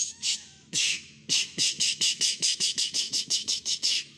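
A person making a rapid run of short hissing 'ps-ps-ps' mouth sounds, about five a second for nearly three seconds, to call kittens.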